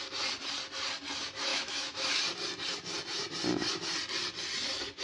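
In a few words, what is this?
sandpaper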